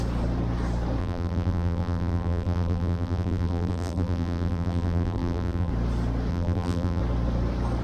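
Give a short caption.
Small skiff's engine running steadily at speed, with water rushing past the hull and a few brief splashes of spray.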